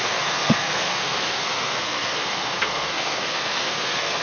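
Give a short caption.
Thunderstorm wind rushing steadily through trees.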